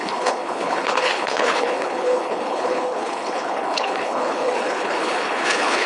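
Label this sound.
knocks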